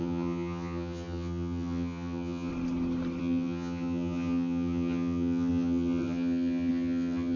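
Steady drone of a distant engine, holding an even pitch.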